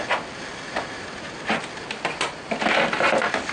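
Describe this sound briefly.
Scattered clicks, taps and knocks of plastic on an Asus K75VJ laptop's underside as a plastic pry tool works along the base and the battery is released and taken out.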